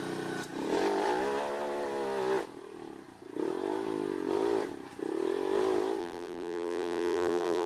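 Trail motorcycle engine revved hard in about four surges, its pitch climbing and falling with each burst of throttle.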